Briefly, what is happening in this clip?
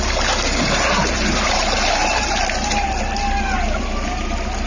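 Shallow stream trickling over stones.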